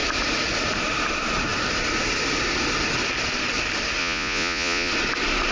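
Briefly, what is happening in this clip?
Steady rushing, scraping noise of sliding at speed over icy, slushy spring snow while snowkiting, with wind on the microphone.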